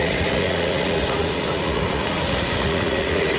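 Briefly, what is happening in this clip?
A 100 hp rubber-tracked paddy tractor's engine running steadily under load while its rotary tiller churns through flooded mud, with a steady whine over the engine hum. It grows steadily louder as the tractor comes closer.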